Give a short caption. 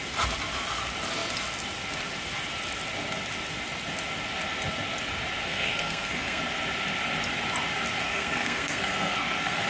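Breadcrumb-coated zucchini sizzling as it fries in shallow oil in a pan.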